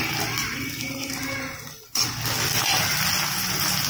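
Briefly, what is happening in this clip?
Steel spatula scraping and tapping on an iron dosa griddle while folding a thin egg kalakki, over a faint sizzle.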